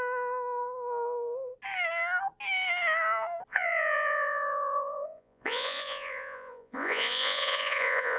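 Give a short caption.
A person imitating cat meows with their mouth.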